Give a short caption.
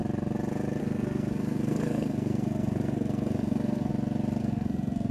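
ATV engine running steadily at low speed as the four-wheeler crawls through wet grass and mud.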